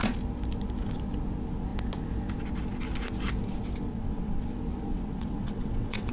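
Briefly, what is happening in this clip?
Adhesive tape pulled from a roll and a gold-foil paper poinsettia handled on a card: scattered small clicks, snaps and rustles of paper and tape.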